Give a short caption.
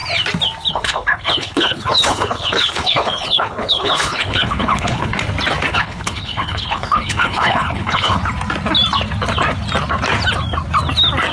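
A flock of hens and roosters clucking and calling over one another while feeding, with many quick sharp taps of beaks pecking at grain in a plastic feed tray.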